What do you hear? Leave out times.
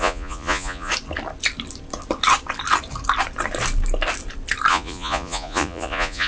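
Close-miked wet chewing and mouth sounds from eating raw ice goby sashimi and dressed salad: dense moist clicks, smacks and squelches.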